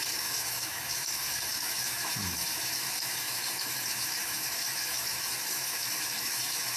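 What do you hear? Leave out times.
Bathroom sink tap running steadily while cupped hands splash water onto the face to rinse off a clay face mask.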